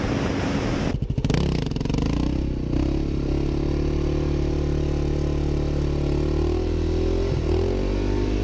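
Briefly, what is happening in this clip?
Motorcycle riding heard from helmet cameras. First comes a long stretch of loud wind rush over the microphone.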